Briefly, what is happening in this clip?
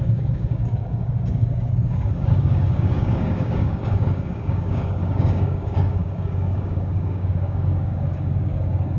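Cab interior of a heavy truck driving, its engine running steadily with a deep, even rumble under the road noise.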